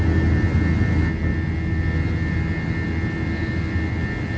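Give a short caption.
Cabin noise of an Airbus A321 climbing after takeoff, heard from a window seat beside the engine: a steady jet engine drone with a strong low hum and a thin high whine.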